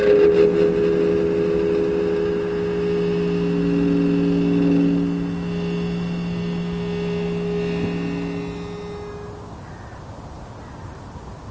Different perspectives IV - Torre D'Arese, Italy - life in the village - IV A closing perspective
Gate of the cemetery slowly opened and closed by me. Nobody. no animals. none of all the previous perspectives.